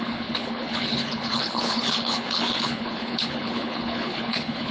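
Eating sounds: chewing and mouth smacking while mixing rice by hand on a metal plate, with a few short sharp clicks and a low steady hum underneath.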